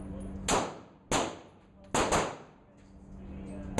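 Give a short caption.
Nine shots from a 9mm pistol, fired at an uneven pace with some quick doubles, each crack ringing briefly in an indoor range.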